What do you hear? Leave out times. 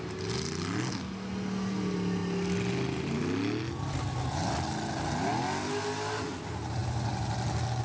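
Mega truck's engine revving hard again and again, its pitch climbing and falling as the big tyres churn through mud and water.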